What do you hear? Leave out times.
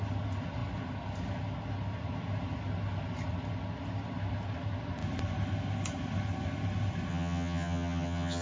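A steady low rumble throughout, with a scatter of light clicks and taps of kitchen utensils.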